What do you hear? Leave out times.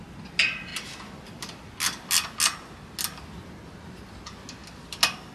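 Scattered sharp clicks and clacks in small clusters of hand tools and parts being handled, with a ratchet-like clicking at times.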